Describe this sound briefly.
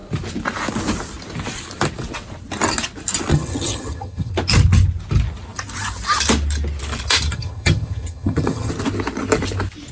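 Metal clicks, clanks and rattles of a double bass drum pedal being handled and fitted.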